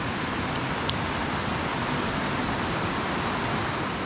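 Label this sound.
river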